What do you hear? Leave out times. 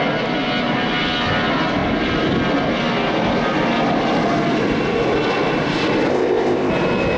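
Airbus A320 jet engines running at high power for takeoff.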